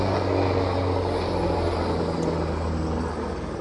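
Airbus Caracal (H225M) twin-turbine military helicopter flying low past, its rotors and engines making a loud, steady drone. The drone drops slightly in level and pitch near the end as the helicopter moves off.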